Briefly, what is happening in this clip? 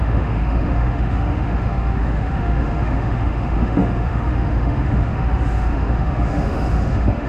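JR West 221 series electric train running along the track, heard from inside the front car as a steady rumble of wheels and running gear.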